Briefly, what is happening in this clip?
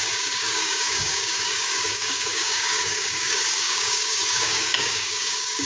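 Fried onions and tomato paste sizzling in oil in a pressure-cooker pot while a wooden spoon stirs them.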